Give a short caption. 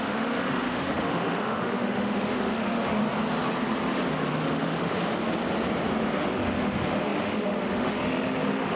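A pack of speedway stock cars racing round the oval together, many engines running at once with their pitch rising and falling as the cars accelerate down the straights and lift for the bends.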